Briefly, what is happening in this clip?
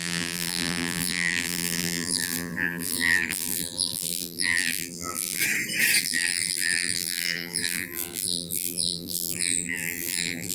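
Wire brush scraping repeatedly through the stiff, paint-caked bristles of an old paint brush, combing out dried paint.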